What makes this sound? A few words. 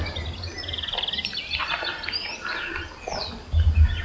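bird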